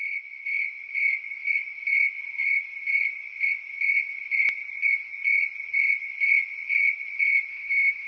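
A high, steady insect-like chirping that pulses about twice a second.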